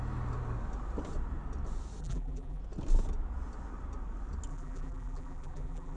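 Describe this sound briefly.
Steady low rumble of a car with its engine running, heard from inside the cabin, with street traffic outside.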